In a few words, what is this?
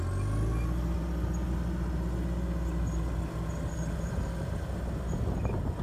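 bulldozer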